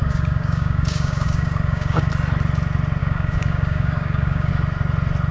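Steady low rumble with a few faint clicks, one a little sharper about one and a half seconds in.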